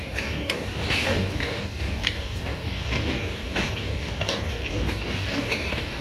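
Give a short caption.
Freight cars loaded with pulpwood rolling past: a steady rumble of steel wheels on rail, with frequent sharp clacks as the wheels pass over the rails.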